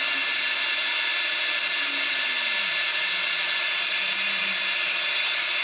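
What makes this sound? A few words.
TIG welder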